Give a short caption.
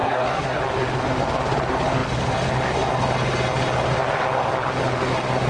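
Steady, unbroken engine drone with a constant low hum and a wash of noise over it, never changing in level.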